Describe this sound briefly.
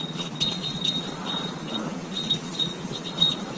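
Small bell on a hunting dog's collar jingling faintly and unevenly as the dog works through brush, with light rustling in the dry leaves.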